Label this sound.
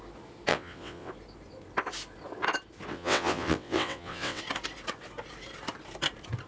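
pouring rice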